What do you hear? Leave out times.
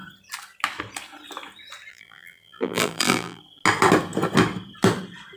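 Rice paddle scraping and knocking against the inner pot of an electric rice cooker as rice in coconut milk is stirred just as it comes to the boil.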